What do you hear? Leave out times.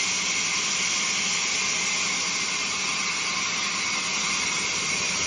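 Band saw cutting lengthwise through a log: a steady high hiss of the blade running in the wood.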